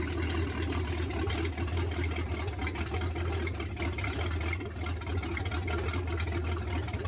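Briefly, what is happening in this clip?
MerCruiser 188 marine engine, a Ford 5.0 V8, fires up and idles steadily.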